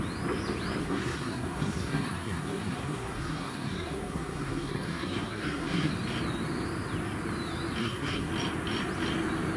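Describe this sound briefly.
Small birds chirping and calling again and again over a steady low town background.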